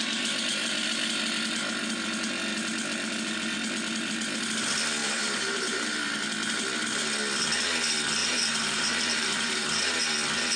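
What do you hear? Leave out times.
IAME Gazelle two-stroke Bambini kart engine, air-cooled, started by its electric starter box.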